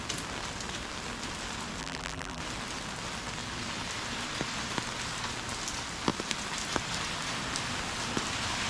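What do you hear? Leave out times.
Heavy rain falling steadily on the street as an even hiss.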